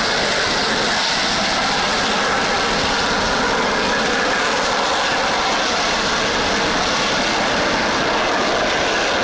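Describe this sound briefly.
A steam-hauled passenger train passing loudly, most likely rebuilt Bulleid Battle of Britain class pacific 34067 Tangmere at work with its coaches running over the rails.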